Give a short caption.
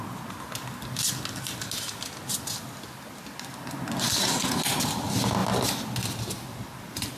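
Folded paper rustling and crinkling as it is pulled open and creased by hand.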